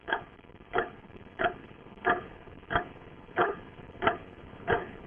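Clock ticking, faint and even, about three ticks every two seconds.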